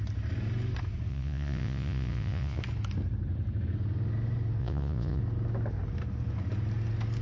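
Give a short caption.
Quad (ATV) engine running at low speed, its pitch rising and falling with the throttle, with scraping and rustling from brush against the machine and scattered knocks.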